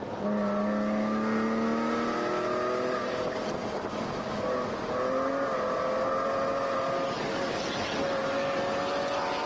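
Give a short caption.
2005 BMW E46 M3's S54 inline-six, with aftermarket headers and a custom Magnaflow rear section, under hard acceleration on track.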